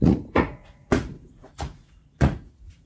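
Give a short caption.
Footsteps of a person walking.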